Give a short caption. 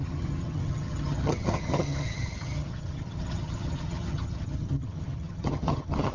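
Cars driving slowly past on wet pavement with a low rumble throughout.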